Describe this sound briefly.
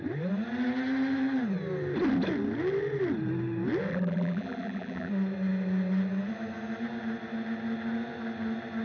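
Electric motors and propellers of an FPV drone whining, heard from its onboard camera.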